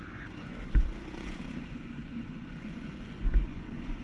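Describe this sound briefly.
Motocross bike engine revving up and down as it is ridden over a dirt track, with a steady rushing noise and repeated sharp low thumps as the bike and camera are jolted over bumps.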